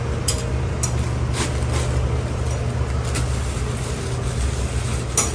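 Street-stall background: a steady low hum, like distant traffic, with a few light clicks and taps as the vendor handles the wrapped rice ball at the counter.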